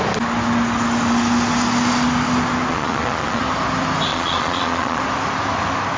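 Steady roar of road traffic, with a faint hum under it. Three quick high chirps come about four seconds in.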